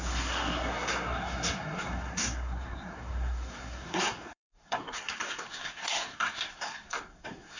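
Clicks and knocks of bicycle parts and tools being handled in a workshop, over a low rumble for the first four seconds. The sound cuts out briefly, then several sharper knocks follow.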